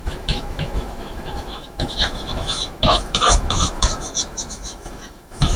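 Chalk writing on a blackboard: faint scratching strokes of the chalk across the board, busiest about two and a half to three and a half seconds in.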